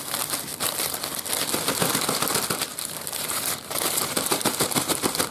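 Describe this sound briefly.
Small zip-top plastic bag crinkling and rustling as it is shaken by hand with a doughnut and powdered sugar inside, in quick repeated runs of shaking.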